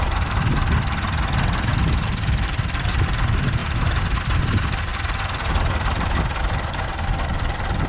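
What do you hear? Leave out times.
Engine of farm machinery running steadily, with its strongest sound at the low end.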